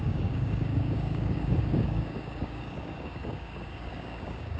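Motorcycle engine running as the bike rides along, heard from the saddle. The low rumble is heavy for about two seconds, then drops and stays lower.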